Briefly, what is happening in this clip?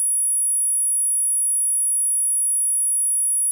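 Steady 10242 Hz sine-wave test tone: one very high-pitched pure tone held without any change. It is played as a speaker test and speaker-cleaning tone, meant to shake water and dust out of a speaker.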